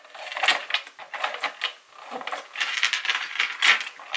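Double-sided tape being pulled from a hand-held dispenser and pressed onto a small dog tag: a run of irregular clicks and crackles.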